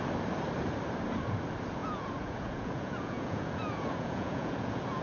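Steady wash of sea surf and wind on the microphone, with several faint, thin, falling peeps from about one and a half seconds in, typical of herring gull chicks begging for food.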